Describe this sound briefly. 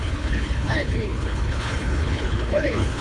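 Norfolk Southern double-stack intermodal freight train rolling steadily past: a constant low rumble of steel wheels on rail.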